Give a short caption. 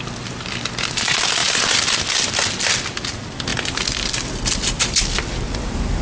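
Paper crinkling and tearing as a small packet is handled and opened by hand.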